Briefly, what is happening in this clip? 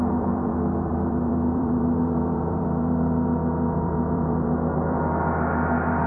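Three large gongs on stands played continuously, giving a sustained, shimmering drone of many overlapping tones with no sharp strikes.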